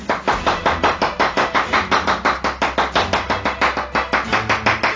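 Kitchen knife chopping fast on a wooden cutting board, about seven quick strokes a second, mincing soft pitted umeboshi (pickled plums) into a paste.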